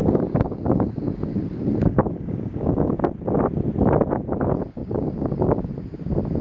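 Wind buffeting a camera microphone: an uneven, gusting rumble. A faint thin high tone comes in twice and stops each time.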